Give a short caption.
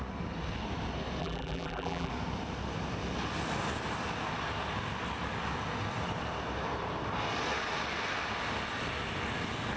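Launch noise of a Saturn V rocket's first-stage engines at liftoff, played loud over an exhibit's speaker system: a continuous deep rumble that swells and eases now and then.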